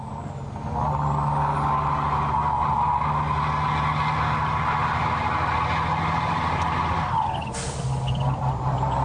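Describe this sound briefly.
Renault Premium 370 truck's diesel engine running under way, heard from inside the cab.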